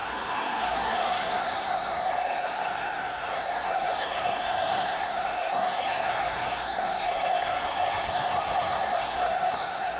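Handheld hair dryer running steadily, a rush of blown air with a steady whine from its motor, drying freshly applied stencil paint.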